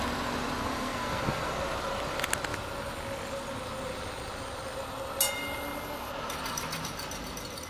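Class 715 diesel multiple unit, two sets coupled, running as it pulls away, its engine sound fading gradually. A short sharp click about five and a half seconds in.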